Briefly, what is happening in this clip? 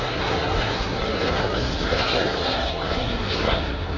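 Boeing 757 airliner's twin turbofan engines on final approach.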